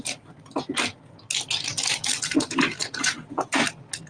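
Clear plastic bags crinkling and rustling as trading cards in rigid top loaders are handled and pulled out, in short irregular crackles with a sharper one near the end.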